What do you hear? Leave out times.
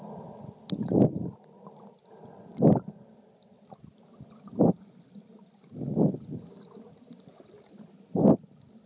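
Muffled underwater sound from an iPhone sealed in a Lifeproof waterproof case.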